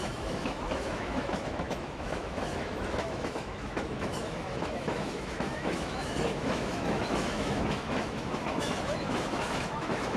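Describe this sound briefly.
Narrow-gauge railroad passenger car rolling along the track, heard from inside the open-sided car: a steady rumble of wheels on rail with frequent clicks and clacks.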